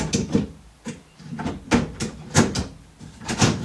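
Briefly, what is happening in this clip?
Wooden drawers being fitted into a chest of drawers: a run of knocks and clatters as a drawer is handled and lined up.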